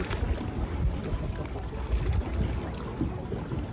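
Pool water sloshing with small splashes as dolphins swim and nose floating buoys about at the surface, over a low rumble of wind on the microphone.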